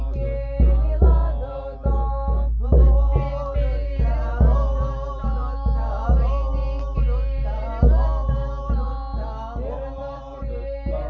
Lithuania - TU GERVAL, LADUTO (KETURINĖ)